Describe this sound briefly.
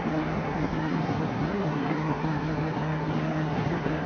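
Steady loud din of a motor ship's engine room: the diesel engines running at a constant speed under way, with a low steady hum.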